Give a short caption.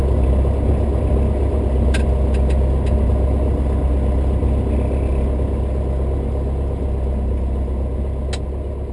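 Jabiru J160's four-cylinder air-cooled engine and propeller running at low taxi power, heard inside the cabin as a steady low drone.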